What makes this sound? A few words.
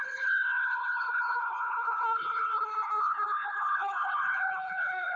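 siren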